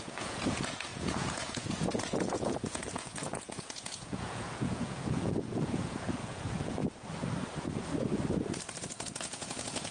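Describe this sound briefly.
Paintball markers firing during a game.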